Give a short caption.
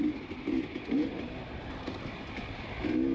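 Dirt bike engine under way.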